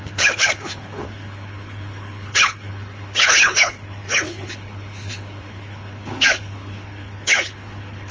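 Chihuahua puppy barking in short, high yaps, single or in quick pairs, with a second or two between them.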